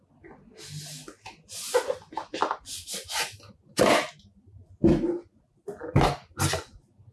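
Cardboard packaging being handled: rustling and scraping as the sleeve is gripped, then the inner box is slid out of its outer sleeve with a few short, loud rubbing scrapes about a second apart.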